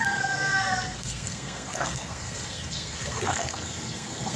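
Floodwater sloshing and splashing, with two sharper splashes about two seconds and three and a half seconds in.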